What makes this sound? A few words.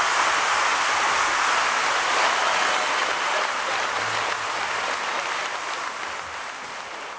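applause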